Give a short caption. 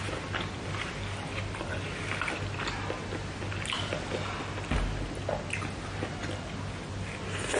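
Close-miked chewing and wet mouth sounds of someone eating roast pork by hand, with many short smacks and clicks scattered throughout.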